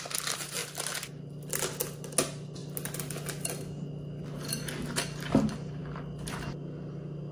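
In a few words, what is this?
candy wrapper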